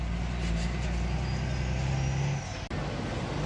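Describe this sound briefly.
Heavy truck's diesel engine running steadily, heard from the cab next to its vertical exhaust stack as the truck drives through mud and standing water.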